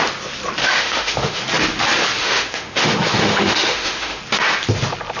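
Bubble-wrapped packages crinkling and rustling as they are handled and lifted out of a cardboard box, with irregular crackles and light knocks against the cardboard.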